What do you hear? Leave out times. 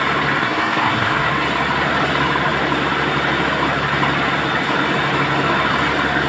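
Tractor-mounted borewell drilling rig running steadily, a constant loud machine hum mixed with water gushing out of the borehole around the drill pipe.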